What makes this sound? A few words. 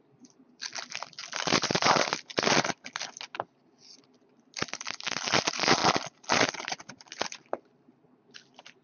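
foil wrapper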